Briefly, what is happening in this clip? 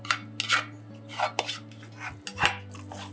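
A rice paddle scraping and knocking against a pot as cooked rice is turned out into a wooden sushi tub: a string of irregular scrapes and taps.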